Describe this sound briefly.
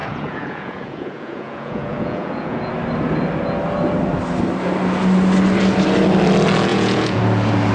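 Historic race cars passing one after another on a circuit, engines held at high revs with pitch falling sharply as each car goes by and at lifts or gear changes; a Mini 1300 passes first and a Cobra Daytona Coupé replica later. Wind noise buffets the microphone throughout.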